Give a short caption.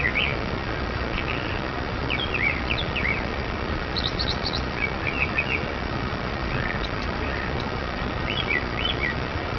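Songbirds singing at dawn in woodland.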